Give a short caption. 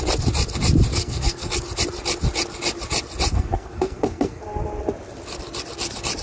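Plastic bottle rolled back and forth by hand over a cloth sheet, used in place of a rolling pin.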